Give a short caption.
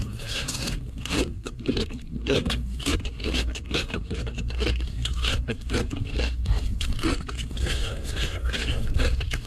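Close-miked ASMR eating sounds: a person crunching and chewing food in dense, irregular crackles, with scraping.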